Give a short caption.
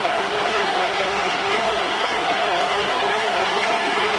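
Metal lathe running with a boring bar cutting inside a bore in a workpiece held in a four-jaw chuck.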